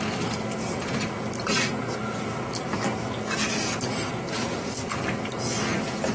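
Plastic spork scraping food from a stainless steel mess tray compartment, with a few faint scrapes and light clicks against the metal.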